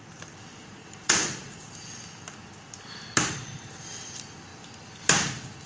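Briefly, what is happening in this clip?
Wheel pizza cutter slicing a pizza on a plate.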